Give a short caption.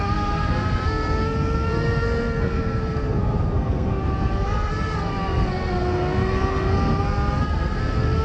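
Mini sprint race car engine at racing speed, heard up close on board over a steady rushing noise.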